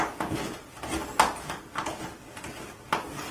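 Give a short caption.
Cat lapping water from a plastic pet drinking fountain: irregular clicks of the tongue at the water over the fountain's steady trickle.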